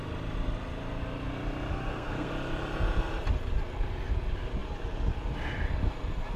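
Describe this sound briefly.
Motorcycle engine pulling under way.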